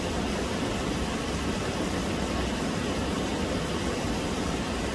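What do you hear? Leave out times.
Shallow stream water rushing and splashing over rocks in small rapids, a steady loud rush that does not change.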